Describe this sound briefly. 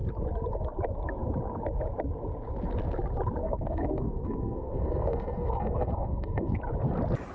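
Muffled underwater churning and bubbling with scattered crackles and a faint steady hum, picked up by a camera held below the surface while a hooked mahi-mahi thrashes at the surface.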